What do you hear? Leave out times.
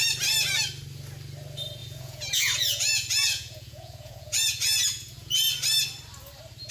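Red-breasted parakeets calling.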